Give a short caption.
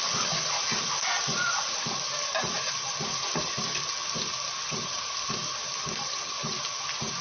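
Sliced onions and garlic paste sizzling in hot oil in a steel pot.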